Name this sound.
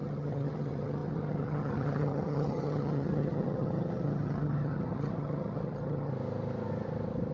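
engine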